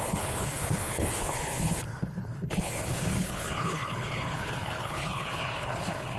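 Foam gun spraying low-expansion door and window spray foam into a wall gap: a steady hiss that stops for a moment about one and a half seconds in, then resumes more quietly.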